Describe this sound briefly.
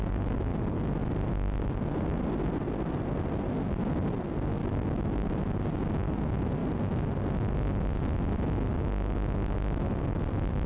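FPV racing quadcopter's motors heard through the onboard microphone of its analog video transmitter: a loud, constant, distorted buzz with wind noise, cut off above the narrow audio band of the analog link.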